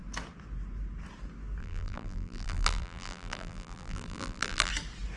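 Small irregular clicks and taps of an eyeshadow palette and make-up brush being handled, over a low steady hum; the sharpest clicks come a little before two and a half seconds in and again near the end.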